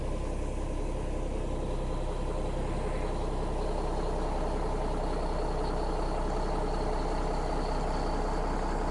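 Semi truck's diesel engine idling steadily, with a faint high steady whine joining about three and a half seconds in and stopping just before the end.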